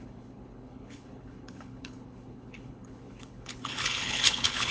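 A few faint plastic clicks as the toy helicopter is handled, then about three and a half seconds in its battery-powered rotor starts up: a small toy motor whirring with a steady high whine and rattling clicks.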